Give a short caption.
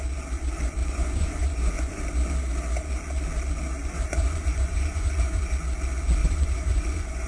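Wind rumbling on the microphone of a camera mounted on a racing bicycle at speed.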